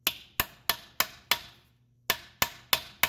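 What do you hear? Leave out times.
Hammer tapping a steel drift, driving a new shift-detent dust cap into the gearbox case to its set depth.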